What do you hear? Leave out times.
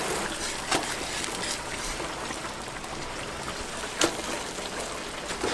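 Hot oil in a deep fryer sizzling steadily around frying chicken, with scattered small pops.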